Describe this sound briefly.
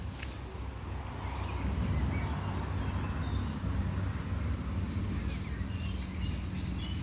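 Steady low background rumble with a few faint, short chirps over it.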